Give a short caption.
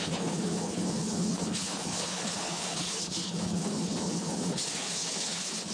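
CNC plasma cutter cutting 2 mm steel plate.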